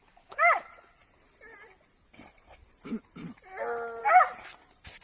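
Dogs barking in high yelping barks: one about half a second in, then a short run of barks and yelps from about three to four and a half seconds in, the last the loudest.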